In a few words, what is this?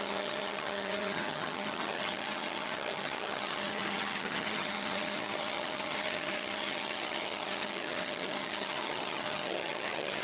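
pressure washer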